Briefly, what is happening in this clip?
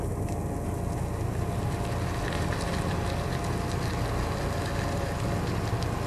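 ABM Orion 1000 electric personnel lift driving: its electric drive motors hum and whine steadily, the whine stepping up and down in pitch several times.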